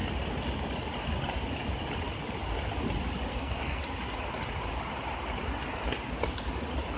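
Garden ambience in light drizzle: a steady soft hiss with a low rumble, and a high, rapid pulsing chirp of about five pulses a second that stops for a couple of seconds midway.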